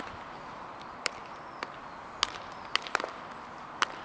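Baseballs smacking into leather gloves during throwing practice: sharp pops at irregular intervals, about eight in all, over a steady background hiss.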